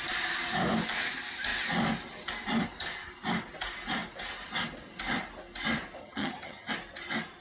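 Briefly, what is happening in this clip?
Steam locomotive W24 Calbourne, an LSWR O2 class 0-4-4 tank engine, starting away with its train: steam hissing.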